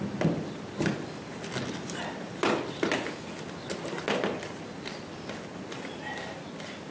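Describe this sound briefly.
A 50-amp RV shore-power plug being worked into the trailer's power inlet and its threaded locking ring screwed tight: faint, irregular plastic clicks and knocks, a dozen or so spread unevenly, in an echoey shop.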